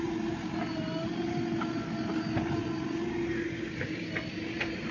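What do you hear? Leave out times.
JCB backhoe loader's diesel engine running steadily with a steady hum while the rear backhoe bucket digs into soil, with scattered clanks and knocks from the arm and bucket.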